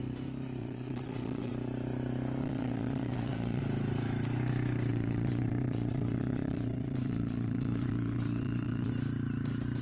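A small four-wheeler engine running steadily at idle, with light rattling and clatter over it.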